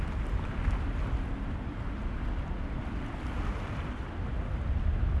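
Wind buffeting the microphone over the steady running of a boat's engines, with the wash of waves.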